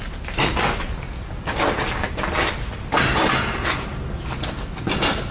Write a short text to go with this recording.
former palm oil factory and storage, closed since decades, now beeing rebuild as luxus lofts, construction set on ground floor, lots of debris, binaural exploration.